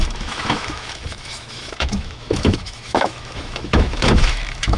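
Plastic minivan door trim panels being handled, giving a string of sharp knocks and clatters, loudest at the start and about four seconds in.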